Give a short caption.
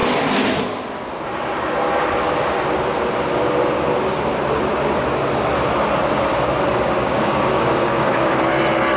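NASCAR Cup stock cars' V8 engines racing in a pack.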